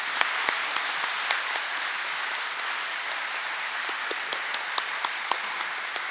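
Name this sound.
applause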